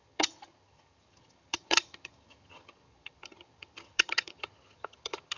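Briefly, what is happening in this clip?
Small pocket-knife scissors cutting through the thin aluminium wall of a soda can: a run of sharp metallic snips and clicks.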